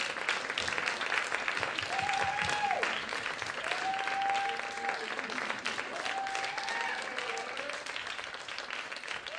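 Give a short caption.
Audience applauding, with repeated long, high-pitched whooping cheers over the clapping.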